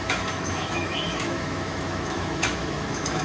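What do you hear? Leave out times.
A few light clicks and clinks of steel pieces being handled and set in place on a workbench, over a faint steady hum.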